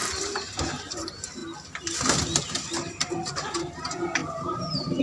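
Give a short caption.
Domestic pigeons cooing in a loft.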